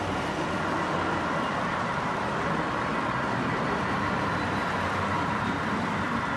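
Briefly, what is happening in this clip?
Model freight train rolling past, the wheels of its boxcars running on the rails in a steady, noisy rumble.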